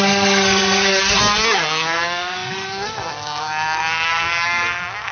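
A 116cc underbone racing motorcycle accelerating flat out in a drag run. The engine holds a steady high rev at first, then shifts up three times: each shift is a sudden drop in pitch followed by a steady climb. The sound fades as the bike pulls away.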